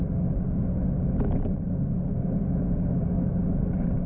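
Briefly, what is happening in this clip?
Steady low rumble of wind and road vibration on a camera riding along on a moving bicycle, with a few sharp clicks and knocks scattered through.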